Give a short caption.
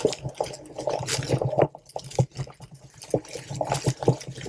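Mountain bike riding over rough grass, heard from a handlebar-mounted camera: a dull, irregular rattling and rumbling that keeps going, with no engine or voice.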